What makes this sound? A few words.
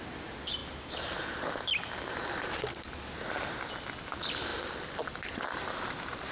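insect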